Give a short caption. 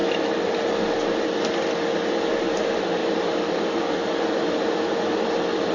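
Master Airbrush spray booth's exhaust fan running steadily with a constant hum. Over it an airbrush hisses in on-and-off spurts of spray.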